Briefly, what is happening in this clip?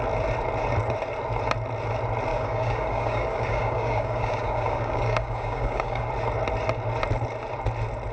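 Steady low rumble of wind and road noise on a handlebar-mounted GoPro of a bicycle riding along a road, with a few faint clicks.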